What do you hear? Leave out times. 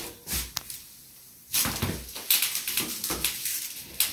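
A person handling shoes and slippers: rustling, scattered knocks and thuds as shoes are put on and footsteps cross a wooden floor.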